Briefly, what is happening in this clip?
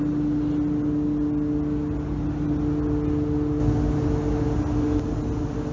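Paint booth ventilation fan running: a steady hum with two constant tones over a low rumble.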